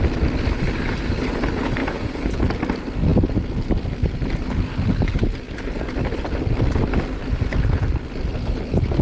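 Wind rumbling over the action camera's microphone as a Marin Mount Vision 8 mountain bike rolls down a dirt trail, with scattered clicks and knocks as the bike rattles over bumps, rocks and roots.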